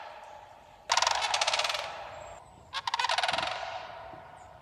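Sandhill cranes calling: two rolling, rattling calls, the first about a second in and the second about three seconds in, each fading away over a second or so.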